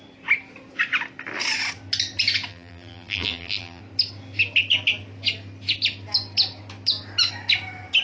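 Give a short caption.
Long-tailed shrike (pentet) singing a long, continuous run of quick, varied chirps and whistles, mimicking the calls of other birds.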